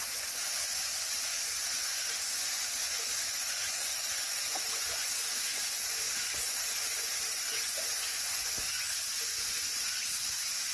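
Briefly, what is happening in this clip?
Pond-side water ambience: a steady high hiss with trickling water and scattered small drips and plops.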